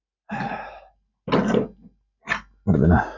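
A man's voice: a breathy sigh about half a second in, followed by a couple of short mumbled vocal sounds.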